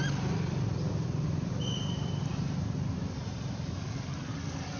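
Steady low rumble of road traffic. A short rising squeak comes just after the start, and a brief high whistle about two seconds in.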